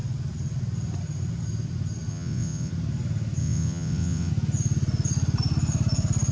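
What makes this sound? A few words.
engine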